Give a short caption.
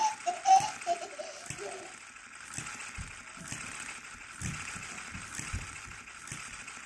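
One-third scale New Holland hit-and-miss gas engine running, its firing strokes coming as sharp pops at uneven gaps.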